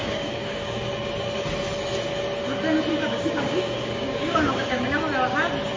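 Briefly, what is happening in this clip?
Freight elevator running as its wire-mesh cage descends: a steady mechanical hum with a constant whine.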